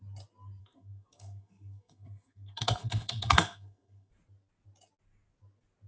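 A quick burst of computer keyboard typing about two and a half seconds in, with a few scattered single clicks before and after, over a faint low hum that pulses about three times a second.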